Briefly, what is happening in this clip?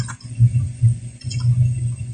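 Computer mouse clicking.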